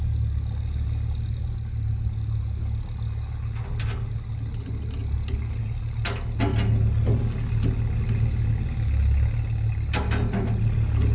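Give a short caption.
A few sharp metallic clinks of wrenches working bolts on a hay baler's knotter, over a steady low rumble.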